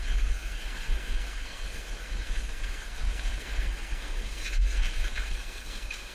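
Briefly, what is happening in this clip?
Wind rumbling on the microphone of a camera mounted on a downhill mountain bike riding a dirt trail, with the rattle and hiss of tyres and bike over rough ground.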